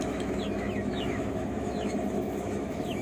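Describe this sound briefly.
Caged pet parrots, cockatiels and a budgerigar, chirping in short calls that fall in pitch, coming in a few brief clusters. Under them runs the steady rumble of the train in motion, heard from inside the coach.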